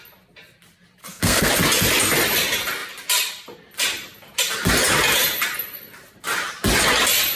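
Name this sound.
punching bag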